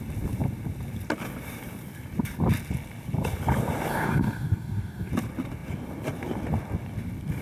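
A packraft paddle digging and knocking against brash ice, with irregular sharp knocks and crunches as the raft is worked through the floes, over a low rumble of wind on the microphone.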